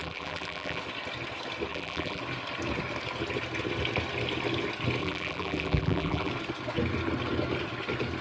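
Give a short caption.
Kitchen tap running in a steady stream into a plastic colander in a stainless-steel sink while food is rinsed by hand under it.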